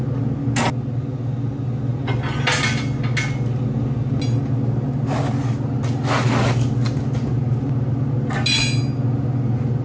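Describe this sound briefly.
Steel fabrication.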